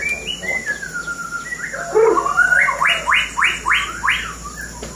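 White-rumped shama singing: a gliding whistled phrase, then a run of about five quick, sharp repeated notes, roughly three a second.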